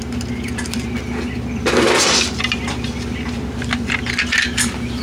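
Plastic housing of a Makita 18V lithium-ion battery pack being handled and fitted back together: a scraping rustle about halfway through, then a few short clicks near the end.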